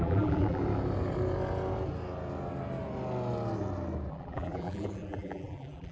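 Sports cars racing past on a circuit straight, their engines at full throttle. The sound comes in loud at once, the engine note falls in pitch as they go by, and it fades away near the end.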